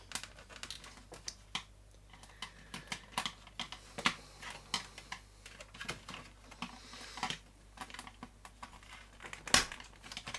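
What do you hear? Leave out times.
Irregular clicks and taps of a screwdriver working at plastic clips and sheet-metal parts of a vintage radio amplifier's chassis, prying a panel loose.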